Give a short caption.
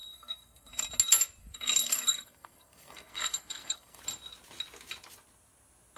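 Steel head bolts clinking against each other and against the cylinder head as they are taken from a plastic bag and dropped into their bolt holes by hand.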